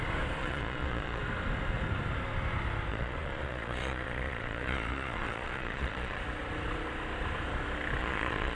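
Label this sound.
motorcycle engine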